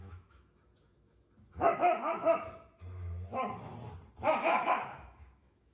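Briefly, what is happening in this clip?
Husky puppies barking as they play.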